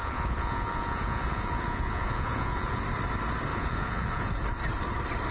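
Racing kart engine running at speed with a steady high engine note, heard up close from a camera mounted on the kart.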